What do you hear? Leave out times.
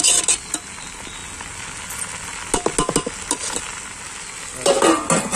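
Metal spoon stirring jackfruit bhaji in a large metal pot, clinking and scraping against the pot in three short bursts over a low steady hiss.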